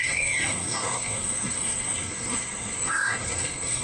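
Crow cawing: two short caws about a second apart near the end, with a gliding call fading out at the start.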